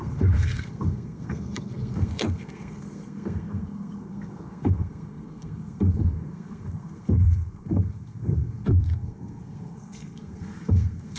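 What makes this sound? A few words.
kayak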